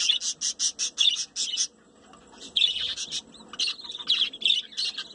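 Colony of budgerigars chirping: a rapid run of short high chirps for about two seconds, a brief lull, then chattering chirps again from about two and a half seconds in.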